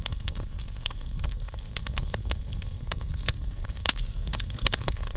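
Wood campfire in a metal fire pit crackling, with many sharp irregular pops over a low steady rumble.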